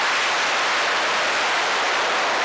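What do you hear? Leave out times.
Steady rush of air past the canopy of a Caproni Calif A-21 two-seat glider, heard from inside the cockpit on final approach with no engine running.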